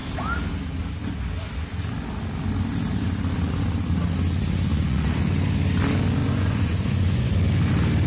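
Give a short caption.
Heavy truck diesel engines running hard and steady, the stalled wingbox truck pulling under load on a steep climb.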